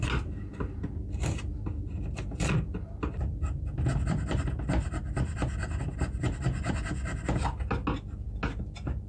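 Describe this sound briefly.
A hand chisel paring shavings off a wooden broom handle, with irregular scraping strokes and sharp clicks of the blade on the wood.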